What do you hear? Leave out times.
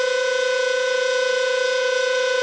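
Stainless steel stovetop whistling kettle on a gas burner whistling at the boil.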